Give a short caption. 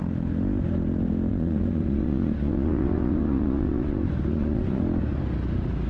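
Dirt bike engine ridden hard on a trail, revving up and dropping back over and over as the rider works the throttle and gears.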